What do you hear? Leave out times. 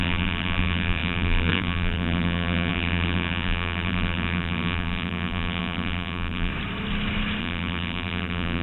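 Quad bike engine running under way on a snowy track, with a steady rush of wind noise on the bike-mounted microphone.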